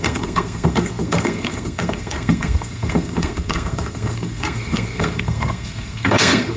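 Phillips screwdriver being turned by hand to drive a screw into an electrical outlet box, a run of small irregular clicks and scrapes. One louder knock comes near the end.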